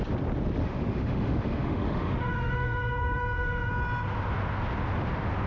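Suzuki Hayabusa sport bike riding at speed through a road tunnel: a steady roar of wind and engine, with a vehicle horn sounding once, a single steady tone for about two seconds, near the middle as a car pulls in close alongside.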